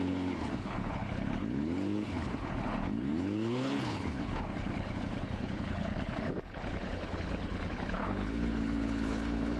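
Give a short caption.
Honda CBR900RR Fireblade inline-four engine running through a Yoshimura carbon slip-on exhaust.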